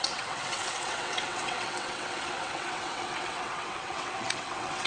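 Raw potato sticks dropped into a pot of very hot sunflower oil, setting off the steady sizzle of deep-frying French fries. The sizzle jumps up sharply at the start and then holds steady.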